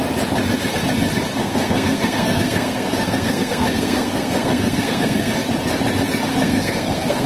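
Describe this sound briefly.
Indian Railways locomotive horn sounding a short blast.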